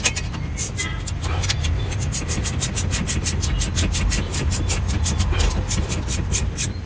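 Ratchet wrench clicking in a steady run of several clicks a second as the caliper guide-pin bolts are run in, with a sharper knock right at the start.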